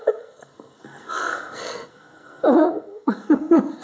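A person laughing in short, squeaky, wheezing bursts that fall in pitch: a few at the start, a breathy gasp in the middle, then a quick run of about four or five a second from around two and a half seconds in.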